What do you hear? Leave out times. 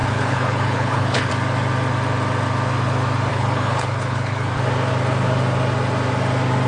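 Frick circular sawmill blade cutting through a pine log, with the Detroit Diesel engine that drives it running under load.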